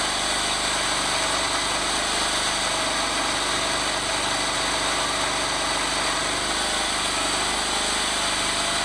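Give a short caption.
Small gasoline engine of a chainsaw mill running steadily at a constant speed.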